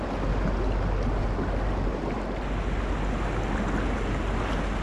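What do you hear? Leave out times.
Steady rush of river water running over shallow riffles around a moving kayak.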